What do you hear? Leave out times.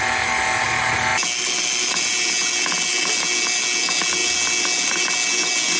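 Stand mixer running on low speed, its paddle attachment turning through flour and butter chunks in a steel bowl. It makes a steady motor whir.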